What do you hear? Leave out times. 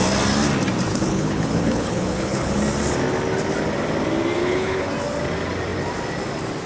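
Motor vehicle engine pulling along the road, its pitch climbing as it accelerates and dropping back at each gear change several times, over steady road noise.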